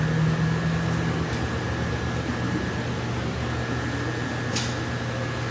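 A steady low mechanical hum, with two faint ticks.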